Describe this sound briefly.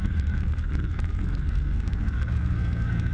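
Turbocharged Subaru EA81 engine of a Dragonfly Mark II, driving a three-blade Warp Drive propeller, heard from inside the cockpit, running steadily.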